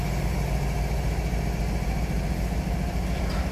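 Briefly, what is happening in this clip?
Diesel-electric freight locomotives, a GE ES44AC and a CN unit, running with a steady low engine drone.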